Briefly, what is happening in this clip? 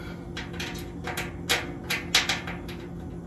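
Small clicks and taps of a nut, screw and cap being handled and fitted through the holes of the interlock plate on the steel electrical panel.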